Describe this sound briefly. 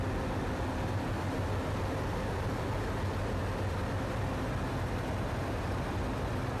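Diesel engines of coupled locomotives, a 442 class and a yellow SSR unit, running steadily at close range, a loud even rumble with a low hum.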